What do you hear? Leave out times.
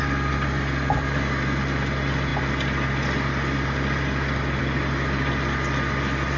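RK25 compact diesel tractor engine running steadily under load, driving a 5-foot PTO rotary tiller through fresh ground.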